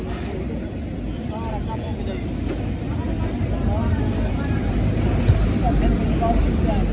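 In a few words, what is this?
voices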